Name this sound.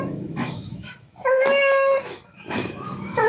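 cat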